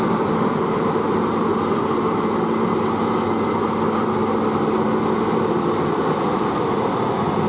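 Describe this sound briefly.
New Holland CR combine harvester running under load while cutting wheat: a steady engine drone with the rush of the header and threshing machinery.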